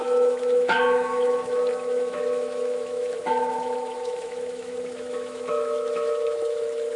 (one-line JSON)
{"title": "Utena, Lithuania - zen meditation bell", "date": "2016-05-13 08:00:00", "description": "zen meditation bell", "latitude": "55.51", "longitude": "25.63", "altitude": "118", "timezone": "Europe/Vilnius"}